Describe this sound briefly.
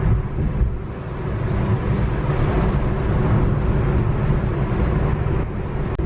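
Car cabin road noise: the engine and tyres run steadily at road speed, heard from inside the car.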